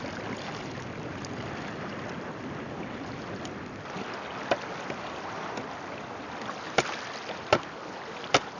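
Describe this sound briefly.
Hatchet chopping into a wooden stake.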